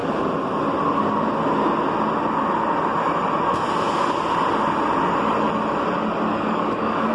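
Santiago Metro NS74 rubber-tyred trains running through an underground station, a steady rumble and hiss. About three and a half seconds in, a brighter hiss joins as a train passes the platform at speed.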